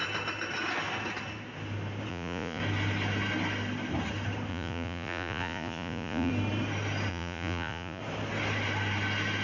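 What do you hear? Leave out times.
SANY SY225 hydraulic excavator's diesel engine running with a steady low hum, its note swelling again and again as the hydraulics work the boom and bucket. Rock and earth clatter as the bucket digs and dumps its loads into a steel tipper truck bed.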